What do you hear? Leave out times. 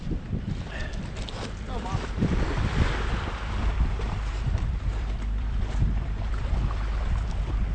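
Wind buffeting the microphone, with small waves lapping on a shingle shore and a dog wading and splashing in shallow sea water.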